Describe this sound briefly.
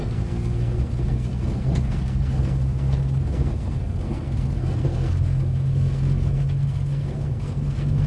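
Renault 4's four-cylinder petrol engine running as the car drives along, heard from inside the cabin with road noise.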